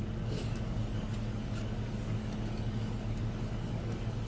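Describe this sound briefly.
Steady low drone of a car idling, heard from inside the cabin, with faint scattered clicks and crinkles from fingers working at food in a foil tray.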